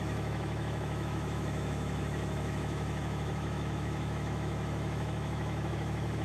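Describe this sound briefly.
Compact tractor's diesel engine running steadily.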